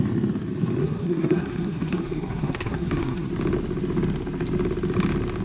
This is the sound of Elizabeth Johnston - AKA Shetland Handspun - spinning Shetland wool on an old Shetland wheel. Elizabeth Johnston produces outstanding handspun wool which she dyes with natural dyes such as madder and indigo. Elizabeth gets the best fleeces that she can through the Shetland Woolbrokers; once she has a few really nice fleeces, she hand spins and then dyes them. This is because it causes less damage to the wool fibres if they are spun before being dyed, rather than the other way around. As well as being an amazing spinner and dyer, Elizabeth is a talented knitter. I loved the afternoon that I spent with her, listening to her spinning wheels, talking about the rhythm and whirr of wheels, and looking through all the gorgeous hanks of handspun she had in her studio. In this recording, she is spinning wool and I am moving my microphones around the different parts of the wheel.
Shetland, Shetland Islands, UK, 7 August